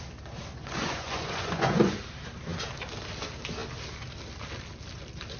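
Packing material rustling and crinkling as it is handled and pulled out of a cardboard box, with a few light knocks.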